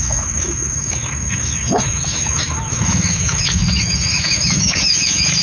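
Steady high-pitched chirring of crickets, with one short, louder call or squeak about two seconds in.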